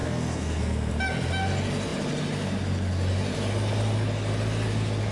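An engine running loudly and steadily, its pitch stepping up a little about three and a half seconds in, with two brief high beeps about one and a half seconds in.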